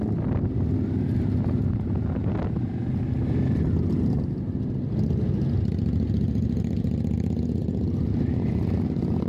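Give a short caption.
Motorcycle engines running on the move, heard from on board a riding bike. The pitch rises and falls again and again as the bikes accelerate, shift and ease off.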